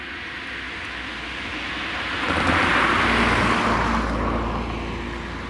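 A car passing close by, its tyre and engine noise swelling to a peak about two and a half seconds in, then fading away.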